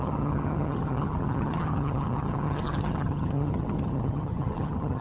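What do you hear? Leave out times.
Steady rushing noise of a fast-flowing river, with a few light clicks from handling the fish and tackle.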